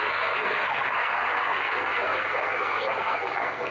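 Theatre audience applauding, a steady clapping that dies away near the end.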